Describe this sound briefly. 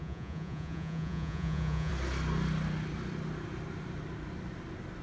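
A motor vehicle passing close by.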